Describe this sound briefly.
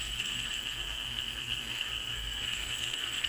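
LEGO Mindstorms NXT servo motors and their plastic gear trains whirring as they drive the two wheels of a self-balancing NXTway robot back and forth in constant small corrections to keep it upright.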